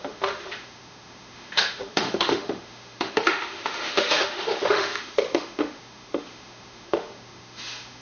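A metal measuring cup scooping Sucanat out of a plastic canister and emptying it into a stainless steel mixer bowl: a run of clinks, taps and gritty scrapes. It settles after about seven seconds.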